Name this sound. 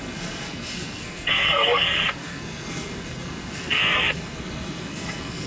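freight train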